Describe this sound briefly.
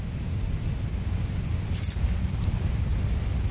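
Insects trilling.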